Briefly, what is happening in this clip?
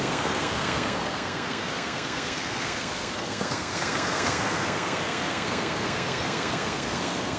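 Sea surf breaking and washing up the beach: a steady rush of noise that swells and eases as each wave comes in and draws back.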